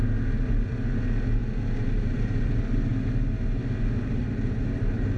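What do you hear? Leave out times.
2013 Scion FR-S's flat-four engine heard from inside the cabin at track pace, its pitch climbing and dropping again and again. A steady low road rumble runs underneath.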